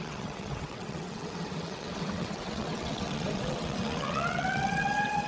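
A stainless-steel honey dehydrating machine running with a steady mechanical hum and rushing noise. About three and a half seconds in, a high electric-motor whine rises in pitch and then holds steady as the motor comes up to speed.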